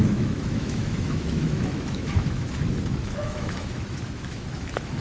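Thunderstorm: steady rain falling, with a low rumble of thunder underneath.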